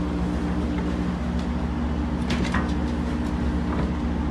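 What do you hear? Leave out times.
An appliance dolly carrying a glass display case is eased down carpeted stairs: a few light knocks and clicks over a steady low hum.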